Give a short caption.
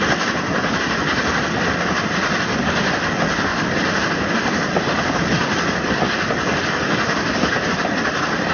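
A train running along the track, with a steady noise of wheels on rails.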